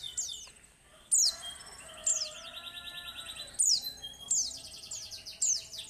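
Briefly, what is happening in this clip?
Female white-eye (pleci) calling in breeding condition.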